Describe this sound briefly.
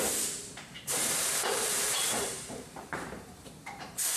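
Pneumatic bead breaker of a Corghi A9220 tyre changer, worked repeatedly to push the bead of an 18-inch tyre off the rim.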